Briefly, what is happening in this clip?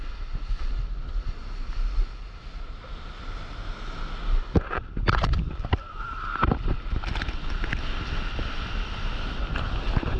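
Wind buffeting the action camera's microphone over the sloshing of sea water around a stand-up paddleboard, with a few sharp paddle splashes.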